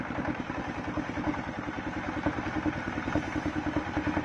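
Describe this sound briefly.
Single-cylinder horizontal diesel engine running steadily, driving a trailer-mounted circular sawmill as coconut trunk is fed through the blade and cut into beams.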